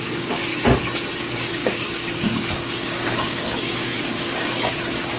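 A fork stirring shredded cheese into cream cheese filling in a stainless steel mixing bowl: a few light taps and scrapes and a soft knock about a second in, over a steady background hiss.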